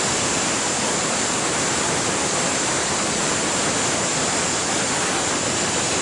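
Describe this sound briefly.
Burner on a glass-blowing double-chuck lathe, its flame burning with a loud, steady rushing hiss.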